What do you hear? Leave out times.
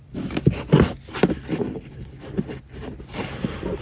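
Plastic pry tool knocking and scraping against a Tesla Model 3's interior plastic trim panel as it is worked into the gap.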